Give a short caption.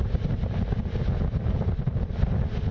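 Express passenger train running at speed, heard from inside the carriage at the window: a steady rumble of wheels on the track with wind rushing past the microphone.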